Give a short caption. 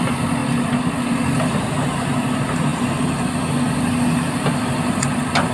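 JCB 3DX backhoe loader's diesel engine running steadily under load while its backhoe digs, with a few sharp knocks of the bucket on soil and stones.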